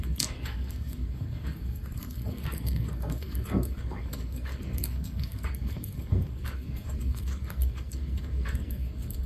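Kitten eating dry kibble and wet cat food from a steel bowl: many small, irregular crunches and chewing clicks over a steady low hum.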